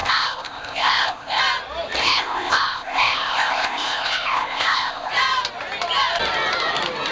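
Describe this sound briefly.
A crowd at a football game cheering and shouting, many voices at once.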